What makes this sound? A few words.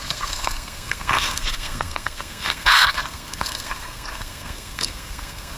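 fishing reel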